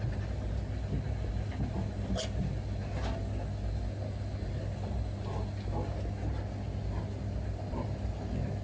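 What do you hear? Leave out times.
Piglets grunting and squeaking now and then over a steady low machine hum, with a few sharp knocks.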